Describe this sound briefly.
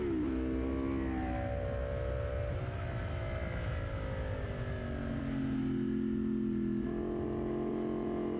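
Yamaha motorcycle engine running hard at track speed. Its pitch climbs under acceleration and drops sharply several times before climbing again, over a steady low wind rumble on the bike-mounted camera's microphone.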